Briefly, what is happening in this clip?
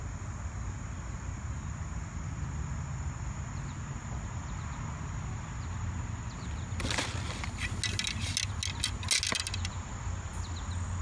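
A steady high-pitched insect trill over a low rumble.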